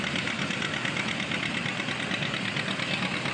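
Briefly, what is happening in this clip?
Tractor engine running steadily under load as it pulls a weight sled, with a fast, even firing beat.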